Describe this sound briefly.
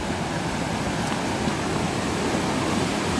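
Mountain creek rushing over boulders and small cascades.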